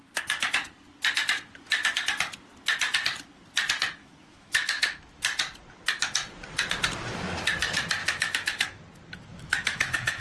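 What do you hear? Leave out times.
Hand chisel paring chips out of the mouth of an areca-wood vase.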